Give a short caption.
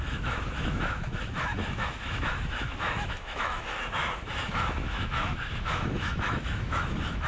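Wind rumbling on the camera microphone of a mountain bike racing down a dirt four-cross track. Tyres chatter over the dirt, and an irregular rasping like hard panting runs throughout, most likely the rider breathing hard at race effort.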